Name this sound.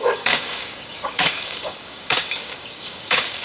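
chopping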